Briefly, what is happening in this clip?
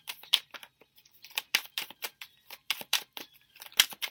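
A tarot deck being shuffled by hand: rapid runs of crisp card clicks in bursts, with brief pauses between them.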